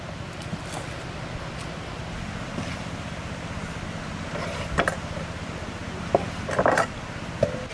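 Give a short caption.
An onion being grated on a metal box grater.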